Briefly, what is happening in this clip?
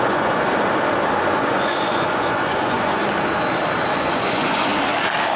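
Trolleybuses passing in street traffic.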